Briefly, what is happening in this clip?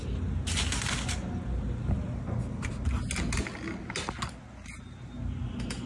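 Scattered light clicks and taps of small things being handled and set down on a table, over a low steady hum.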